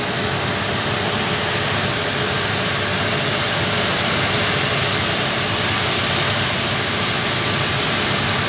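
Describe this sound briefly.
Claas Lexion combine harvester working through standing grain: a steady, loud drone of engine and threshing machinery.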